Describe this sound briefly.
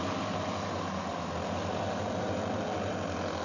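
Twelve four-stroke O.S. 10 cc model aircraft engines running together on a large RC Dornier Do X model as it taxis on grass, a steady multi-engine drone.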